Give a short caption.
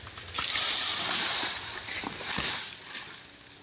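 Oil palm fronds rustling high in the crown of the tree, with small scattered crackles.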